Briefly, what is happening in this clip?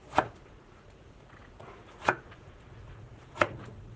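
A hand covered in a plastic bag kneading seasoned minced pork in a bowl: steady rustling of the plastic with the squish of the meat.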